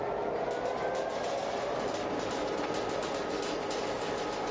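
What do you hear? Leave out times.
Locomotive running, heard from inside the cab.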